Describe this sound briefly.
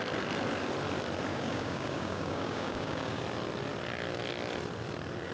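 A pack of Honda CB 300R single-cylinder motorcycles droning along at reduced pace under the safety car. The engine noise slowly fades.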